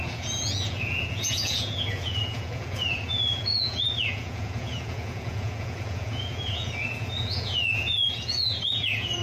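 A young hand-reared ciblek (prinia) chirping: quick, high sliding notes in two bursts, one over the first four seconds and another near the end, over a steady low hum.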